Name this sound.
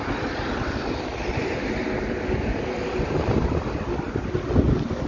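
engine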